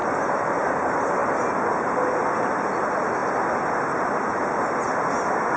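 Steady outdoor background noise, even and without clear events, with a few faint high bird chirps near the end.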